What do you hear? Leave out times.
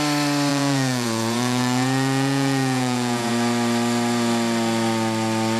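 Two-stroke chainsaw at full throttle bucking a hickory log, cutting hard with a chain that is not sharp, its engine note sagging and recovering under the load.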